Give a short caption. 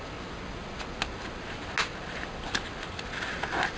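Handling a plastic CD case and its paper inserts.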